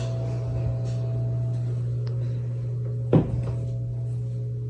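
Steady low hum of room tone, with one sharp knock a little over three seconds in.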